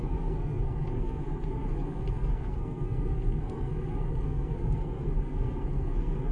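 Wind buffeting the microphone as a steady low rumble, with a few faint scattered ticks.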